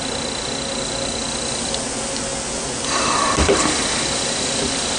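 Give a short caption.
Canned imperial stout being poured into a stemmed glass, a faint liquid pour with a thin, fizzy sound that the reviewer takes as a bad sign for the beer's body.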